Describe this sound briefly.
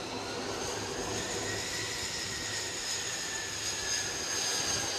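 F-35C's Pratt & Whitney F135 jet engine running on the deck with a steady high whine.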